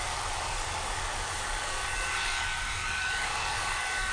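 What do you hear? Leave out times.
Quo ceramic hot air brush, used as a hair dryer, blowing steadily.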